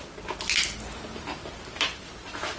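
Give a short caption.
Wooden book-press boards knocking and clattering as the press is opened and a freshly bound leather-covered notebook is taken out.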